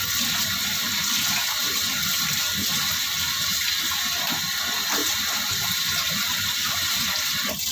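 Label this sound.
water tap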